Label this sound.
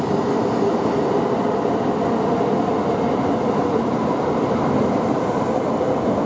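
bullet train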